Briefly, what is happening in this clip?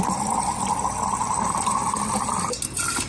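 Water from a Samsung refrigerator's door dispenser pouring into a glass mason jar, the filling tone rising slowly in pitch, as the line is flushed to bleed out air after a new water filter.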